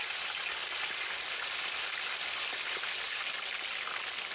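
Chicken pieces sizzling and crackling steadily in hot frying oil.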